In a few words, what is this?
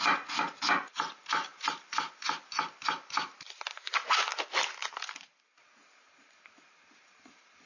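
knife chopping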